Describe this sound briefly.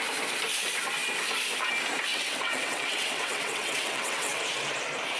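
Steam locomotive running past at close range as it pulls away, with steam hissing and its wheels clattering on the rails. The sound is loud and steady throughout.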